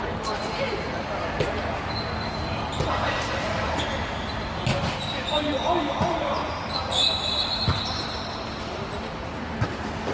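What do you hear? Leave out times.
Volleyball being hit during a rally.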